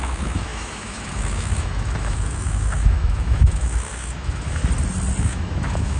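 Insects chirring high-pitched in repeated bursts about a second long, over a low rumble, with a single thump about three seconds in.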